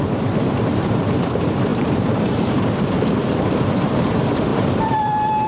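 Flash-flood water rushing and churning past the car, with rain on the car, heard from inside as a loud, steady roar. A steady high tone sounds for about a second near the end.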